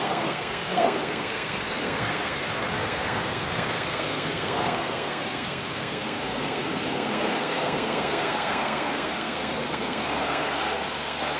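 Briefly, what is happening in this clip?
High-pressure water jet from a pressure-washer lance spraying against a car's bodywork and rear window, a steady hiss of spray.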